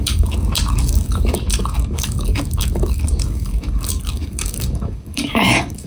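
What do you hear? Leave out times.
A person chewing and eating noodles close to the microphone.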